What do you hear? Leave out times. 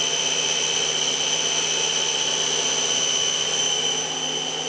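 Makino RMC 55 CNC milling machine spindle running with a steady high whine.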